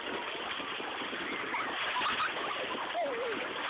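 Steady rush of sea water splashing, with people's voices calling out over it a couple of times in the second half.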